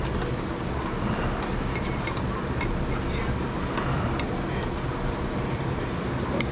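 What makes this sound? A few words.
jig mold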